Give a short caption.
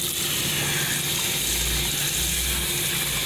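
Water spraying steadily from a handheld shampoo-basin sprayer onto a head of hair and splashing into a ceramic sink as the shampoo is rinsed out.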